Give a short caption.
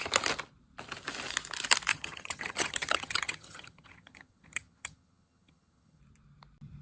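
Crinkly plastic snack packaging being handled.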